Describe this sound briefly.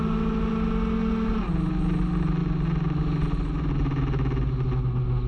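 Stage6 R/T big-bore Zip two-stroke scooter engine at full race pace, heard from onboard.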